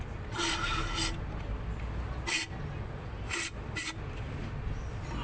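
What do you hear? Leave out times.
Aerosol cleaner sprayed through a straw nozzle into a plastic brake fluid reservoir in six short hissing bursts, the third one longer, to flush dirt from inside it.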